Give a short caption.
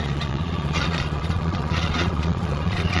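Sugarcane juice machine running: its motor-driven pulley and steel rollers make a steady low hum.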